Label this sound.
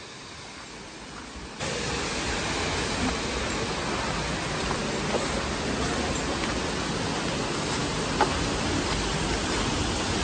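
waterfall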